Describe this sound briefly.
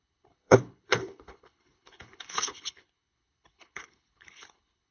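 Plastic DVD cases being handled: irregular clicks and clacks as cases are opened, snapped shut and set down on a wooden desk, with some rustling of paper inserts.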